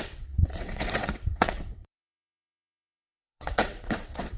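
Plastic DVD and Blu-ray cases clattering and knocking against each other as hands rummage through a bag of them. The sound is a run of sharp clicks and taps, broken by a dead gap of about a second and a half in the middle.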